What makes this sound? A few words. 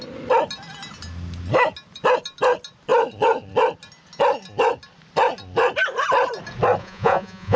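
dog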